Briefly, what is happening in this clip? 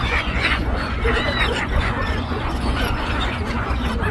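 A large flock of gulls calling constantly, a dense chorus of overlapping short squawks.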